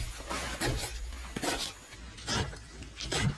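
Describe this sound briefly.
Hand saw cutting through pallet wood.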